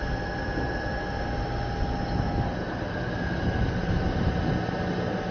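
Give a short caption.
Wheel repair lathe running while cutting a wheel.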